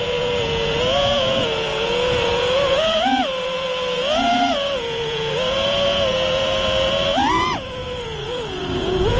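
Six-cell FPV quadcopter's brushless motors and props whining, the pitch rising and falling with the throttle, with short throttle punches and a steep climb in pitch near the end. A rushing wind noise runs under the whine.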